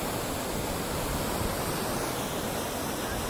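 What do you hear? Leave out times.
Floodwater rushing and churning through a broken earthen dam gate, a steady, loud wash of water noise.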